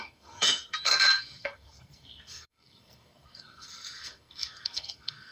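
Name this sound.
utensil on bowl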